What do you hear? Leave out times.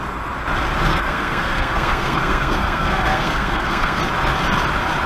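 Steady road and engine noise of a moving car, heard from inside the cabin through a dashcam microphone.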